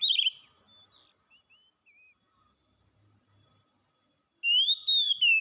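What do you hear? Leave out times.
Oriental magpie-robin (kacer) singing.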